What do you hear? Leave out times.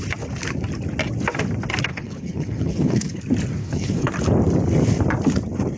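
Wind buffeting the microphone over water sloshing against a small wooden outrigger boat, with scattered knocks and rustles as a gillnet and its floats are handled against the hull.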